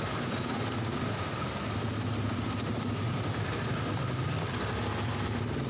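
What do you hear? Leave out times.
Dense street-traffic noise heard from a motorcycle creeping through jammed traffic: a steady mix of idling and low-revving engines from the motorcycle and the jeepneys alongside.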